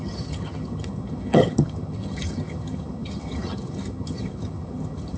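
Silicone spatula gently folding thick, lumpy pancake batter in a stainless steel bowl: soft wet stirring and scraping. About one and a half seconds in there is a sharp knock, followed at once by a smaller one.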